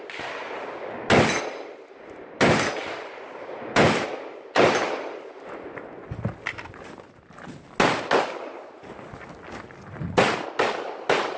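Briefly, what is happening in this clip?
Gunshots from a competitor firing a rifle and a pistol at a practical-shooting stage.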